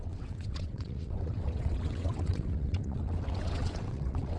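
Shallow water sloshing and splashing around legs wading through it, over a steady low rumble.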